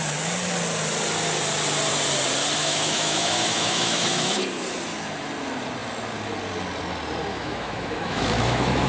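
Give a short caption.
Turbocharged diesel engine of an International Harvester pulling tractor running hard at high revs under full load, with a high turbo whistle above the engine note. The pitch wavers as it pulls.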